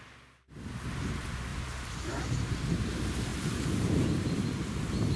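Wind buffeting the microphone: a steady rushing noise with heavy low rumble, cutting in abruptly about half a second in and swelling a little near the middle.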